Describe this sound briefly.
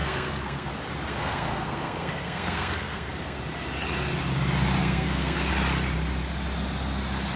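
Steady road traffic of motor scooters and cars passing close by one after another, their engines and tyres running continuously with repeated swells as each goes past.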